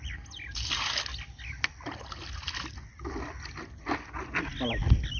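Pond water sloshing and splashing lightly around a submerged clay pot fish trap as a fish moves in it, with a short burst of splashing about half a second in.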